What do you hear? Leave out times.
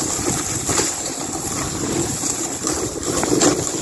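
Snowboard sliding through deep powder snow.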